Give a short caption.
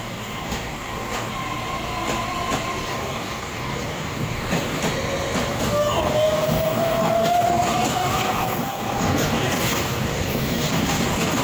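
Taiwan Railways EMU3000 electric multiple unit pulling out and gathering speed: a whine of several tones rising steadily in pitch, with rumble and quickening clicks of wheels over rail joints.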